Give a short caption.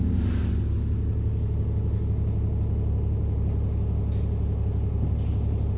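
Alexander Dennis Enviro400 Trident double-decker bus's diesel engine idling while stationary, heard from inside the passenger saloon.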